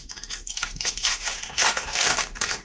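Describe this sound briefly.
Wrapper of a 2020 Panini Donruss Elite Football hobby pack being torn open and crinkled by hand.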